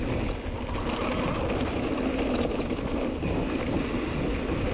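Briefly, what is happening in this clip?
Wind buffeting the microphone of a handlebar-height action camera while a mountain bike rolls downhill.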